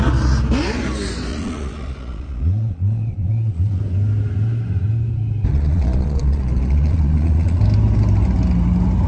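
Car engine revving hard, its pitch stepping up and down, then cutting abruptly about six seconds in to a steadier engine drone over a rushing noise.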